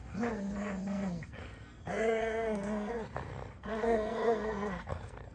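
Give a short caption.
Dogs growling in play during a tug-of-war over a stick.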